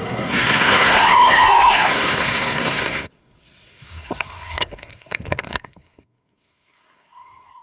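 About 17 gallons of ice water poured from a large plastic bucket crashing down onto two people: a loud rushing splash with a voice crying out over it. After an abrupt cut, a shorter burst of sharp splashes and slaps, then near silence.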